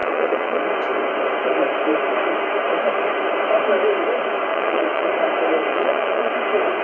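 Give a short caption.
Weak shortwave broadcast from Rádio Clube do Pará on 4885 kHz, played through an Icom IC-R71E communications receiver in upper sideband: a faint voice under steady hiss and static, with all treble cut off sharply by the receiver's narrow filter.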